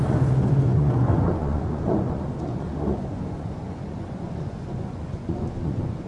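Deep rumble dying away about a second in, leaving a steady hiss that slowly fades.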